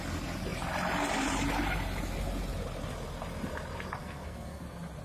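Mitsubishi Fuso Canter dump truck's diesel engine running as the truck drives slowly past, its low rumble fading as it pulls away. A brief hiss about a second in.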